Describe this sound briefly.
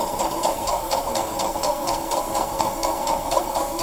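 Compact electric sewing machine running continuously, stitching a seam at a fast, even rhythm without a pause.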